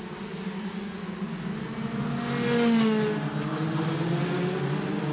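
Two-stroke Rotax 125 kart engines racing at high revs, several engines at once. About halfway through one kart passes close by, the loudest moment, its pitch dropping as it goes past.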